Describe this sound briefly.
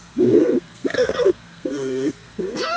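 Red fox whining and chattering in a long run of short, wavering high calls with brief gaps between them as it is stroked.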